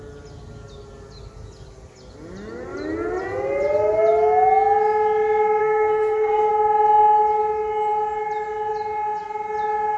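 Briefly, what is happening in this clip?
Civil defence siren test.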